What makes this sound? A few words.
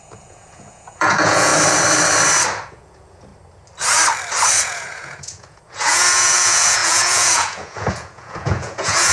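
power drill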